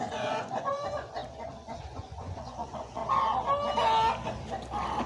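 Chicken clucking in short pitched calls, with a louder run of clucks about three and a half to four seconds in.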